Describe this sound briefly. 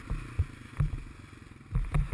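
Honda FourTrax ATV's single-cylinder four-stroke engine running on a trail ride, its pitch rising and falling with the throttle, under frequent loud low thumps and clattering as the machine jolts over rocks and ruts.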